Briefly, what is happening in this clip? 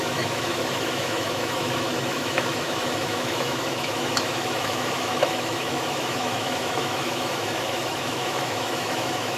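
A steady whir over chicken wings, potatoes and carrots simmering in sauce in a wok.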